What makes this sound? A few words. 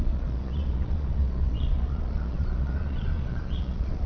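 bird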